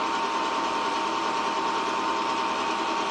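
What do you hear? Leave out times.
8mm film projector running: a steady mechanical whir with a constant high whine, unchanging throughout.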